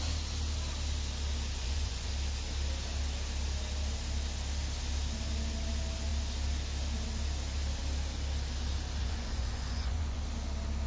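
Scania P410 XT truck's diesel engine idling steadily, with a steady hiss over it that thins out near the end.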